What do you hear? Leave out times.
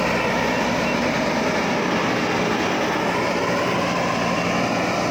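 JCB backhoe loader's diesel engine running under load as the machine pushes and lifts soil with its front bucket. The engine note rises and falls as it works.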